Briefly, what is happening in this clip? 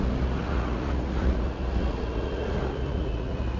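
Honda scooter being ridden through motorbike and truck traffic: engine and road noise, loudest in the low range.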